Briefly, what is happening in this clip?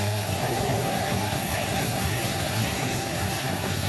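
A loaded eucalyptus-log freight train's wagons rolling past, with the steady noise of steel wheels on the rails throughout.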